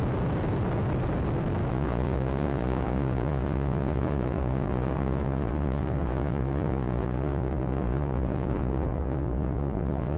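Space Shuttle solid rocket boosters and main engines in the climb after liftoff: a steady, deep rumbling roar. Its higher hiss thins over the last few seconds.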